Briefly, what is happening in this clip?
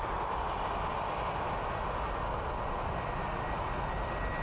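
Rolls-Royce Trent 7000 turbofans of an Airbus A330neo climbing out after takeoff: a steady rush of jet engine noise.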